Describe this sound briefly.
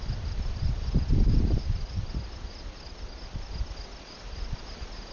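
A steady chorus of field insects such as crickets: one shrill constant tone above a faster pulsing trill.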